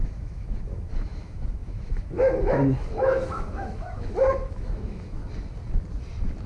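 A dog barking about five times in quick succession, between two and five seconds in. It is typical of a house dog barking territorially at a dog passing in the street.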